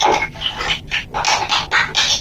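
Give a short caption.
A stirring rod scraping round and round inside a beaker as a liquid cleaner solution is mixed by hand.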